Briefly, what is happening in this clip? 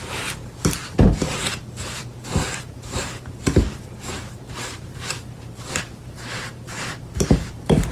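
Metal fork mashing butter into sugar and breadcrumbs in a ceramic bowl.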